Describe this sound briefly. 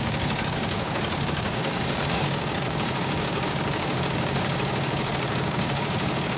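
Multi-needle commercial embroidery machine stitching: a steady mechanical clatter with a low hum, unbroken throughout.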